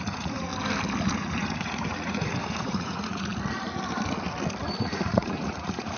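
Water pouring from a fountain spout into a marble basin, a steady splashing trickle.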